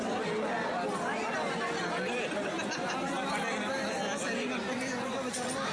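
Many voices talking at once close around the microphone: a dense, steady crowd chatter with no single voice clear.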